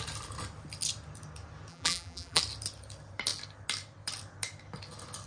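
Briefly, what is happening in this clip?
Cowrie shells clicking as they are dropped one at a time into the pits of a wooden pallanguzhi (mancala) board, a series of light, irregular clicks.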